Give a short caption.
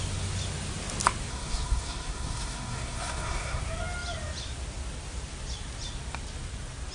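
A knife chopping garlic on a round wooden cutting board.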